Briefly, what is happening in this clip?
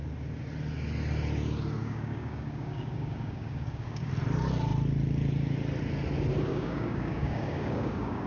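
Motor vehicles passing on a road, their engine sound swelling and fading.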